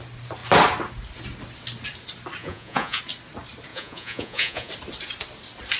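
A single sharp smack about half a second in, then scattered faint taps and ticks.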